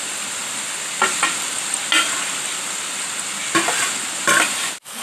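Maida namkeen pieces deep-frying in hot oil in a steel kadhai: a steady sizzle, broken by a few sharp knocks of a spoon against the pan as the pieces are turned. The sound cuts out for a moment near the end.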